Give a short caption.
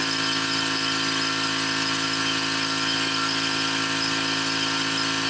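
Pressure washer running steadily while its wand sprays the paver deck, a constant machine drone with a high hiss.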